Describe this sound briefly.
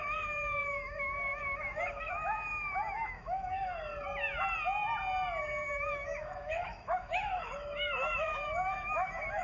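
A pack of coyotes howling and yipping in chorus.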